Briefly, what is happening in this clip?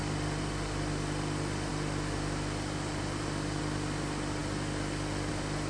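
Steady electrical mains hum with hiss on the soundtrack, with no carving or chopping sounds heard.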